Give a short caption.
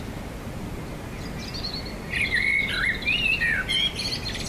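A songbird singing.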